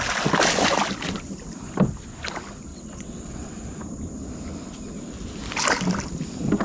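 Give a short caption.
Scraping, rattling and knocking on a kayak as things are handled aboard.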